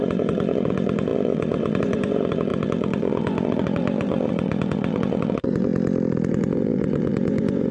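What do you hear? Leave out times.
Chainsaw running at high revs throughout.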